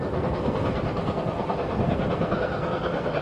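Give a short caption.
New Zealand Railways Ja class 4-8-2 steam locomotive No. 1275 approaching at speed and working hard, its exhaust loud and continuous.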